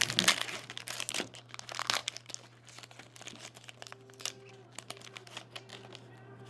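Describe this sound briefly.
Foil trading-card pack wrapper being torn open and crinkled by hand.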